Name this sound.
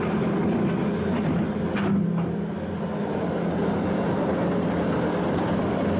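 skid steer engine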